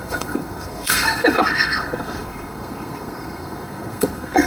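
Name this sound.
hand slap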